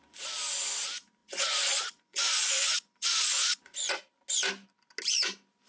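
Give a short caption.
A woodworking tool worked in about eight short, loud strokes that grow shorter.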